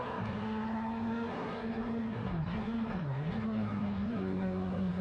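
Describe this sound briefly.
Ferrari F430 GT2/GTC's mid-mounted 4.0-litre V8, heard from inside the cockpit, running hard on track: the engine note climbs and falls through the sequential gearbox's gearchanges.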